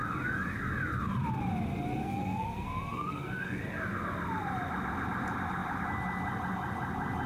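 Siren wailing: a clear tone sweeps slowly up and down twice, then about four and a half seconds in switches to a fast repeated yelp. A low rumbling noise runs beneath it.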